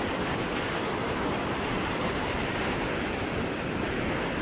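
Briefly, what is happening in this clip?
Small sea waves breaking and washing up a sandy beach: a continuous surf hiss that swells and eases as the waves come in, with wind buffeting the microphone.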